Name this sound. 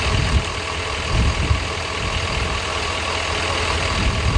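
truck engine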